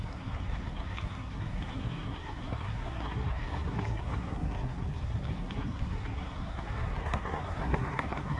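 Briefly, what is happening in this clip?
Bicycle tyres rolling over a gravel trail with a steady crackling crunch, under a low rush of wind on the bike-mounted action camera's microphone.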